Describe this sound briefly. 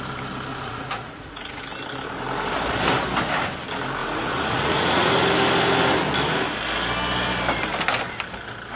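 Kubota compact tractor's diesel engine working the front-end loader as it lifts a log, revving up and down.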